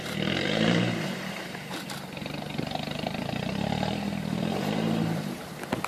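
Nissan Patrol GR 4x4's engine revving up and down twice as it pulls through muddy ruts. A single sharp click near the end is the loudest sound.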